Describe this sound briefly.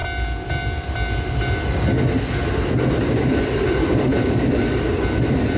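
A ten-car Kintetsu electric train (8400 series and 9020 series units coupled) passing close by at a level crossing.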